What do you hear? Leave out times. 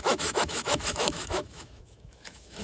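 Hand saw cutting through wood with quick, steady back-and-forth strokes.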